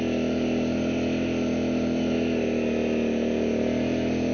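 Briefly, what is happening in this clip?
ATV engine running at a steady cruising speed as the quad rolls along a dirt trail, its pitch holding even throughout.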